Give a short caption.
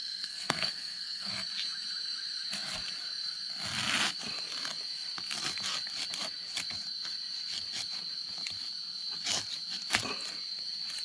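A steady high-pitched insect drone, with scattered crunches and snaps of dry leaves and twigs from someone moving and working in bamboo undergrowth.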